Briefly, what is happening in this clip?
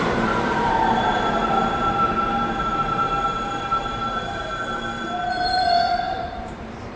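New York subway R160B train with Siemens propulsion arriving at the station.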